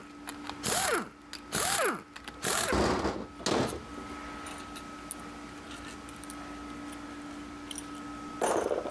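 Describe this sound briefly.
Metal parts of a heat-destroyed 4L80E transmission pump being handled and worked apart on a bench.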